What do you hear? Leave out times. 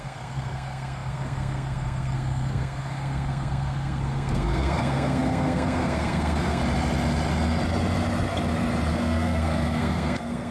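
Big diesel tractor engines running hard under heavy load.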